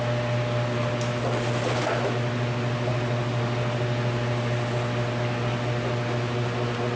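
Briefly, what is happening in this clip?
Steady electrical or mechanical hum from a running appliance.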